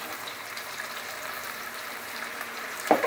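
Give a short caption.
Chopped shallots, garlic and chilies with shrimp paste sizzling steadily in oil in an aluminium wok, stirred with a metal spatula.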